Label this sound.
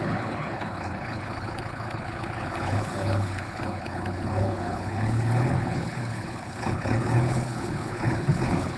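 backhoe loader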